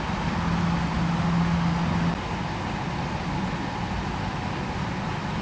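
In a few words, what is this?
background rumble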